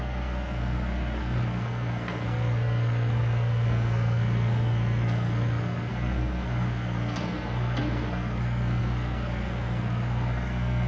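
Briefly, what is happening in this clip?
Volvo EC55B midi excavator's diesel engine running while the boom, arm and bucket are worked and the upper structure slews.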